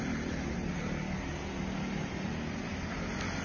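Wheels of a long-distance passenger train rumbling steadily on the rails as its rear carriages move away down the track, with a low hum running under the noise.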